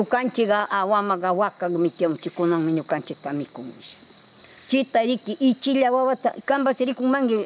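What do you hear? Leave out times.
A woman talking in Pastaza Quichua over a steady, high-pitched drone of rainforest insects that runs without a break.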